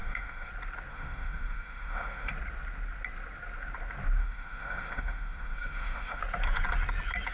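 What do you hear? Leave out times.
Water rushing and foaming along the hull of a J24 sailboat heeled under sail, a steady wash, with scattered sharp clicks and knocks.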